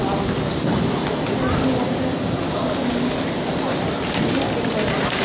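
Hoofbeats of a jumper mare cantering on arena dirt, with a few sharper knocks, under steady indoor arena noise and distant voices.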